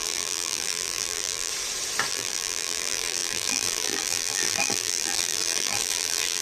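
Onion paste and ground spices sizzling in hot oil in a pressure cooker. From about three seconds in, a metal spoon stirs and scrapes through the masala, clicking against the pot, and the sizzle grows louder.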